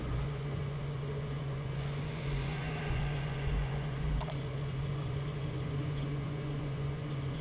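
A steady low hum, with a quick double click of a computer mouse about four and a half seconds in.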